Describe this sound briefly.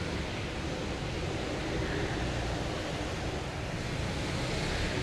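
Go-kart engines running on an indoor track in a large hall: a steady din of small engines whose pitch rises and falls as karts pass by.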